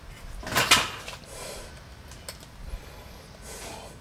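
Brief rustling and a clatter about a second in, then softer rustles near the end: hands handling tools or parts.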